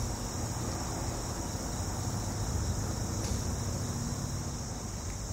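Steady, high-pitched chorus of singing insects, with a low rumble underneath.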